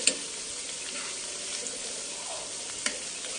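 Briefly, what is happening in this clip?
Battered fermented-cassava fritters frying in oil in a pan, a steady sizzle.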